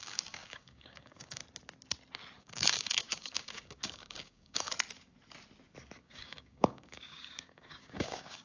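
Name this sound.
plastic wrapping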